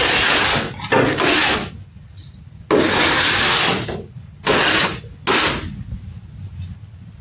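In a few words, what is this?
spray can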